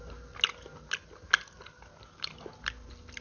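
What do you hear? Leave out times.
Close-miked mouth sounds of a man eating an Indian mutton curry and rice meal.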